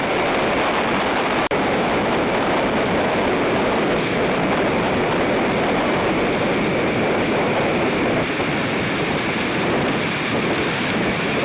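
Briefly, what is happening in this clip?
Steady rushing noise of surf and wind at a cliff-top nest camera's microphone, even throughout.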